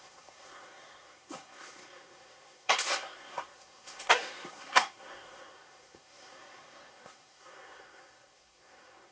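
A few rustling crunches and knocks from someone moving through clutter of cardboard, plastic and debris, loudest in a cluster between about three and five seconds in.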